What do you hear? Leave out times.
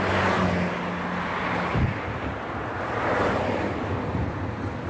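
Road vehicle engine running.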